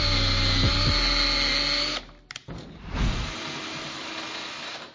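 Cordless drill boring into a vending machine's lock cylinder. It runs steadily and stops suddenly about two seconds in, then runs again more quietly for a couple of seconds and stops near the end.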